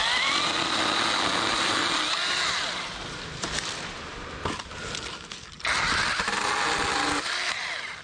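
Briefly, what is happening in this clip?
KEELAT cordless mini electric chainsaw cutting cempedak branches.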